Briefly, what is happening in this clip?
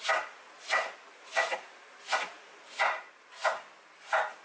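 Chef's knife dicing an onion on an end-grain wooden cutting board.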